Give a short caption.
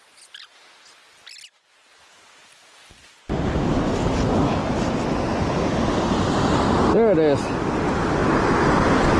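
Steady rush of ocean surf breaking on a beach, with wind on the microphone.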